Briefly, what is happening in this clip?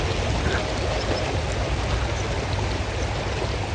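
Rain falling steadily, an even hiss with a few faint ticks.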